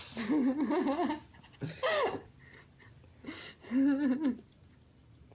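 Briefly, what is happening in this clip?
Two people laughing together in four short bursts, with breathy gasps and wavering voiced giggles and quiet pauses between.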